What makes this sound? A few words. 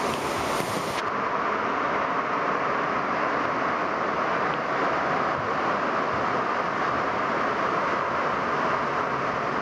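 rushing water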